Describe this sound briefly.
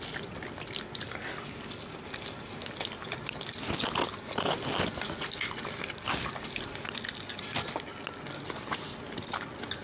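Eating by hand close to a microphone: fingers squish and mix curry-soaked rice and mutton on the plates, with mouth-close chewing.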